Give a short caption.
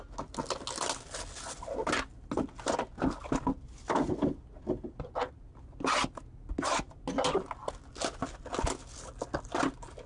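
Trading cards and their packs being handled: a busy run of sharp clicks and snaps as cards are flicked through.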